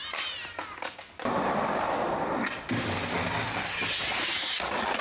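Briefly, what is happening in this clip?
Skateboard wheels rolling over concrete in a long steady run.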